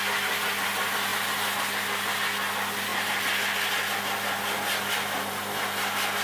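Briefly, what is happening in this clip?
A motor running steadily, with a low hum under an airy rush.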